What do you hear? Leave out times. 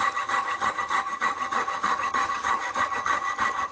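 Fret saw cutting through wood with rapid, even strokes, removing the waste between dovetails.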